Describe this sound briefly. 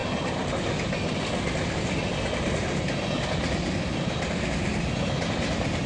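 Freight cars of a long mixed manifest train rolling past at speed: a steady, loud rumble and clatter of steel wheels on the rails.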